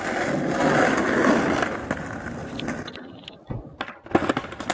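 Skateboard wheels rolling over rough asphalt, fading away after about two seconds. Then a few sharp clacks as the board's deck strikes the ground during a flip trick.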